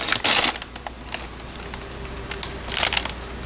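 A few brief crinkles and rustles of plastic packaging as a microfiber cloth is handled out of its pack: a louder crinkle about half a second in and a few short ones near the three-second mark, with quiet between.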